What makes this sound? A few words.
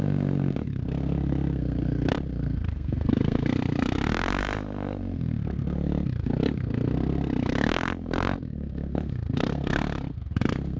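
motorcycle engine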